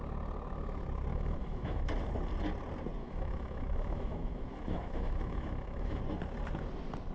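KTM RC 200 single-cylinder motorcycle running, heard as a steady low rumble mixed with wind on the microphone, with a few sharp knocks.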